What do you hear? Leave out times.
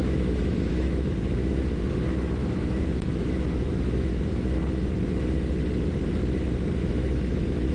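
Several sport-bike engines idling together, a rough rumble with a wavering pitch.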